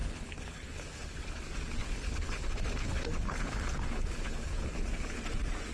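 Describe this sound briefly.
Downhill mountain bike riding at speed on a dusty trail: tyres rolling and crunching over dirt and rocks, the bike knocking and rattling over bumps, and wind rumbling on the microphone.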